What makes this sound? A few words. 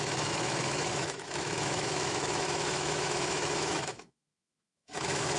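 sewing machine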